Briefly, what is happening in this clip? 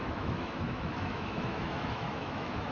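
Boeing 737 airliner's twin jet engines running at low thrust as it turns and lines up on the runway.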